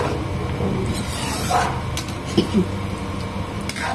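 Metal spatula stirring and scraping sugar-coated banana chunks around a metal wok, over a steady frying sizzle as the brown sugar melts. A few scrapes and a couple of light clicks of the spatula on the pan.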